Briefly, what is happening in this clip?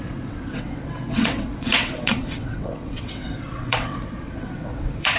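Kitchen knife cutting raw peeled taro root on a wooden cutting board, the blade knocking the board in about six sharp, irregularly spaced clicks.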